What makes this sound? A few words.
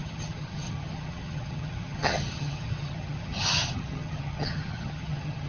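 laughter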